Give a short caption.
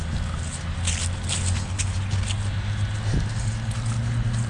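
A motor vehicle engine running steadily.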